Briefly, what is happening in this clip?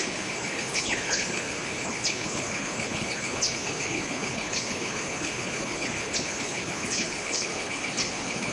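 Rainforest canopy ambience: a steady, high insect drone.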